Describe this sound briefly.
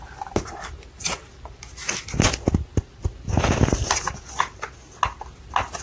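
Scattered small clicks and taps of a metal hex key and hard plastic chair parts being handled as a bolt is turned into a plastic side cover.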